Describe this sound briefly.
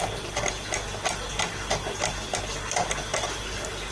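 Craft-knife blade scraping a circuit board's copper pad clean in short strokes, to bare it for soldering the charging-port terminal.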